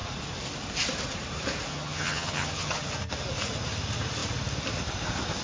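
Scattered light crackles and ticks from dry leaf litter over a steady outdoor hiss. A low handling rumble grows after about two seconds as the handheld camera moves.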